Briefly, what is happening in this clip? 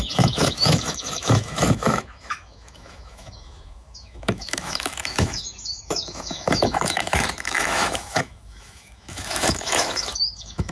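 A knife cuts through packing tape and a cardboard box, and the cardboard is torn and its flaps are pulled open: repeated bursts of scraping and ripping.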